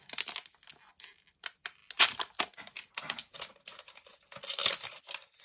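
Foil wrapper of a Pokémon Shining Fates booster pack being torn open and crinkled by hand: a run of irregular sharp crackles and rustles.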